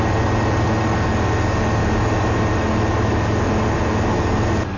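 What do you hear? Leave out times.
Piston engine and propeller of a single-engine light aircraft, droning steadily as heard inside the cabin in flight.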